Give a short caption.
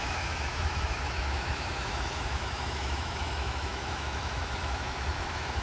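Steady hissing noise with a low hum underneath, unchanging throughout.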